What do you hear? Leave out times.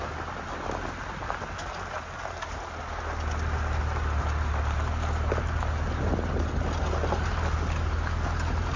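An off-road 4x4 driving along a gravel forest track: deep engine and drivetrain rumble under a steady crunch and patter of tyres on loose gravel.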